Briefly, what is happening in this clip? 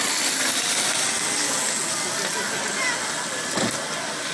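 Scooter-style electric bike pulling away, its sound fading as it moves off down the road.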